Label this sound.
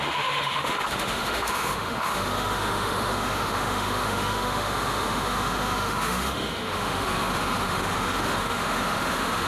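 truck engine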